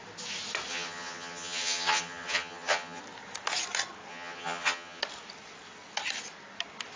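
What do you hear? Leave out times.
Metal spoon stirring raita (curd with chopped cucumber and tomato) in a small stainless steel bowl, clinking irregularly against the bowl.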